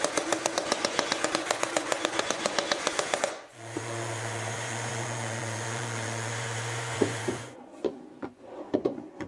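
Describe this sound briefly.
Table saw running.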